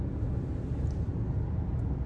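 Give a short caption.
Steady road rumble inside the cabin of a Nissan car cruising at highway speed: tyre and engine noise heard from inside, with no change in pace.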